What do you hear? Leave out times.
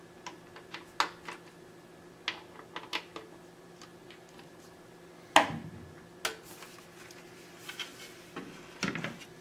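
Screwdriver turning screws into the sheet-metal underside of a Sannce DVR, fastening a 3.5-inch hard drive inside: scattered small clicks and ticks, with a few sharper metallic knocks as the case is handled.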